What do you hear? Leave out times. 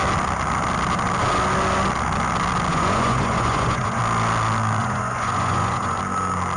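Mazda Capella race car's engine running hard at racing speed, heard loud and harsh from inside the cabin, with road and wind noise over it. The engine note shifts in pitch as the car's speed changes.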